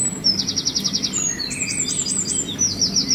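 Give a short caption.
Birdsong of several small birds: scattered short chirps and fast, high trilled phrases, with the same trill returning a few times, over a low steady background noise.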